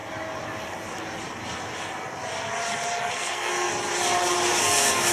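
Electric motors and propellers of a radio-controlled Cessna 336 Skymaster model in flight: a steady propeller drone whose pitch shifts slightly, growing louder as the plane comes closer.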